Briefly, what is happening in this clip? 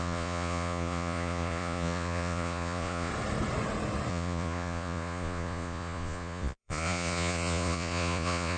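Two tractor diesel engines, a Sonalika DI-740 and a Mahindra 255, running steadily as one tows the other with a loaded trolley through mud.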